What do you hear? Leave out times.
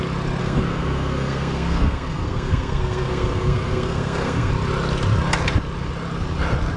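Motor vehicles running along the road beside a moving road bike.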